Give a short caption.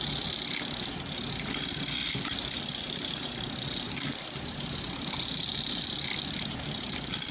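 Homemade walking robot with metal-strip legs, its small motors whining in stretches as it moves.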